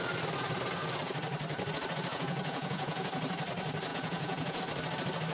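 CNY portable computerized embroidery machine stitching a design: a steady run of rapid needle strokes over the hum of its motor, with faint higher tones that shift now and then.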